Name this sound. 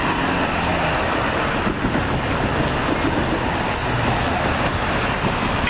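crossing bell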